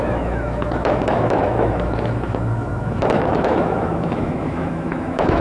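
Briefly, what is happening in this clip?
Aerial fireworks exploding.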